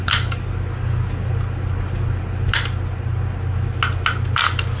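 A few sharp metallic clicks from a Daiwa Sealine 300H conventional fishing reel being worked by hand as its free spool is tested after servicing. There are about five clicks spaced irregularly, three of them close together near the end.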